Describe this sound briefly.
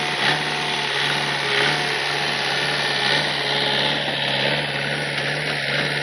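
JCB 3DX backhoe loader's diesel engine running steadily while the backhoe bucket digs into the soil, with a few sharp knocks from the digging.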